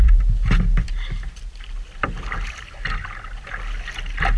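Kayak paddle strokes, the blades dipping and splashing in the river water, with a few sharp knocks in the first second as a metal cup is handled in the boat.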